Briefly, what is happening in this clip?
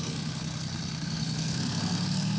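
Main battle tank driving past on a paved road.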